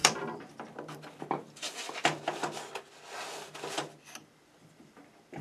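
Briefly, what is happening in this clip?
Clicks and knocks of metal parts being handled at a lathe's three-jaw chuck.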